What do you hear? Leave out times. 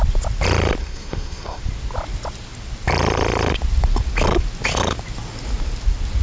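Short rustles and taps close to the microphone, coming irregularly and often in pairs.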